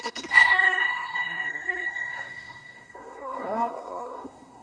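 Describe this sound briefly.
Hens clucking and cackling.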